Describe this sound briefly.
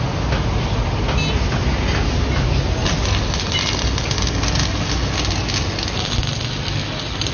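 Stick (arc) welding: the electrode's arc crackling and sputtering as a steel bracket is welded onto a truck.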